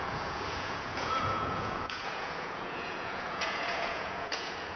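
Ice hockey rink sounds: a steady hiss of skates on the ice with a few sharp clacks of sticks and puck, about two, three and a half and four and a half seconds in.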